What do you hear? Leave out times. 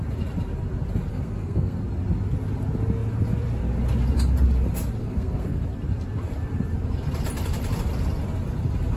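Cabin noise inside a moving city bus.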